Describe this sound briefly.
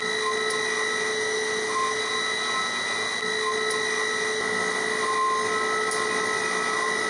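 DATRON M8Cube high-speed milling spindle whining steadily as a foam-cutting end mill cuts pockets in polyurethane foam. The whine holds several steady tones.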